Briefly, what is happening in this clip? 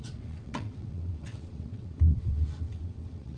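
Scattered light clicks and taps from a smartphone box and small items being handled on carpet.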